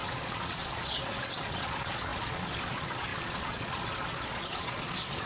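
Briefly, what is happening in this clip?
Small bird-bath waterfall trickling steadily over stones.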